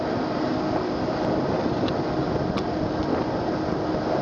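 Boat engine running steadily, heard from on board as a constant hum over the rushing noise of the water.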